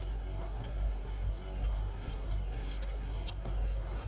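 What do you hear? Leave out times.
Metal spoon scraping and crunching thick frost off a freezer wall, stroke after stroke.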